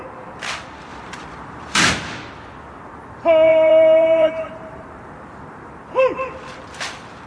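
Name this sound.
drill commands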